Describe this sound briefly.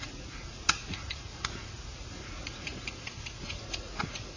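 A quarter horse being led at a walk on a dirt arena, its hoofbeats and tack giving light, sharp clicks: a few scattered ones.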